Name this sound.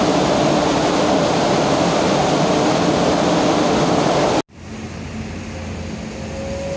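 engine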